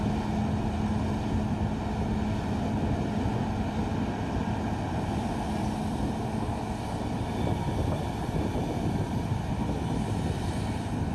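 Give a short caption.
Heavy diesel engines of a Komatsu PC1250 hydraulic excavator and a Komatsu HD465 dump truck running while the excavator digs and loads the truck: a steady low drone with a constant hum.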